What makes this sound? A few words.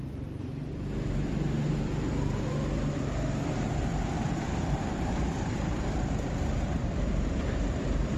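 go-kart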